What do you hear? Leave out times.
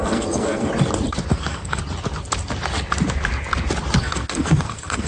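Hoofbeats of a ridden horse moving on sand arena footing: a continuing run of thuds.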